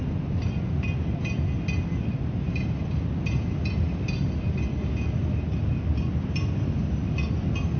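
Distant, steady low rumble of the Airbus A320-216's CFM56 jet engines as it passes high overhead. Short, high clinking chirps come a few times a second over the rumble.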